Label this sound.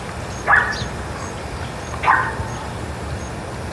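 dog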